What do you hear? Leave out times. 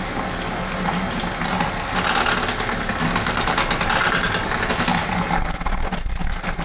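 Electric hand mixer running, its beaters whirring through thin crêpe batter in a glass bowl, the loudness rising and falling as it is worked around the bowl.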